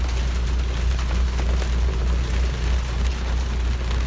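Wind buffeting the microphone on the open deck of a sailing yacht: a loud, steady low rumble that swells and dips with the gusts.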